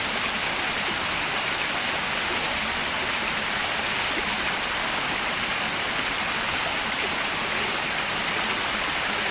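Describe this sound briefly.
Shallow rocky stream running, a steady, even rush of water over stones.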